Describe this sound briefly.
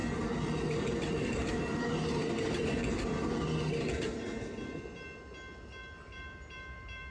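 Amtrak California Zephyr passenger train rolling past: a steady rumble with wheels clicking over rail joints.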